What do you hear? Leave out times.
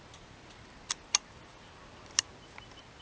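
Hand-operated chain fence wire strainer being levered to tension fence wire: sharp metallic clicks, irregularly spaced, about a dozen in all.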